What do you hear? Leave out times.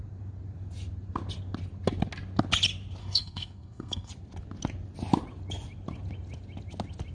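Tennis rally on a hard court: racket strikes, ball bounces and shoe scuffs come as a string of sharp knocks.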